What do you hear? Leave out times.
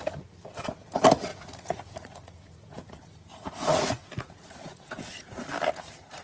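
Cardboard trading-card box and its packs being opened by hand: rubbing and tearing of cardboard and wrapping with scattered sharp clicks.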